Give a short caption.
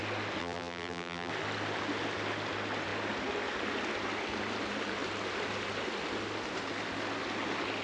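A creek running full, water rushing steadily over small drops.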